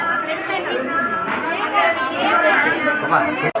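Voices of several people talking at once, a steady chatter, with a brief dropout near the end.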